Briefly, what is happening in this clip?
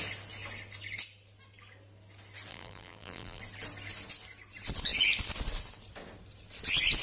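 Cockatiels flapping their wings in the cage and giving a few short, sharp squawks.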